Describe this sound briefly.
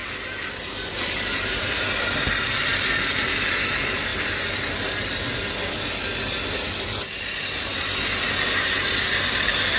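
Pull-cord toy battle car (Mechnimals 'Vũ Điệu Cuồng Phong').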